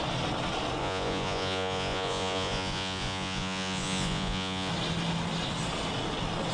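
A 1/8-scale radio-controlled monster truck driving slowly on pavement: a steady whir from its motor and drivetrain, with tyre noise.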